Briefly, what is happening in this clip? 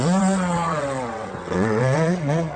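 Dirt bike engines revving hard in short back-to-back clips, the pitch swooping up and down with each grab of the throttle.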